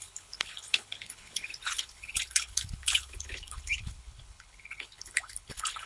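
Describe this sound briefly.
Muscovy ducklings dabbling at a tub of water, their bills dipping and dripping in faint scattered clicks and small splashes.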